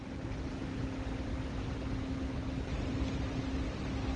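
Extraction fan running steadily: an even hiss with a constant low hum.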